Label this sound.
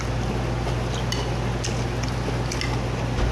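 chopsticks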